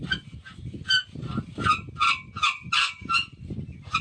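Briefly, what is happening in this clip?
Metal squeaking from a hand-worked tripod pipe-lifting rig, its iron lever and chain grip on a borewell pump pipe.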